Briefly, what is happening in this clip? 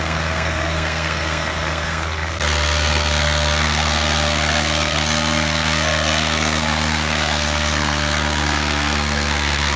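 Diesel tractor engine running hard at steady revs while dragging a disc harrow through the soil.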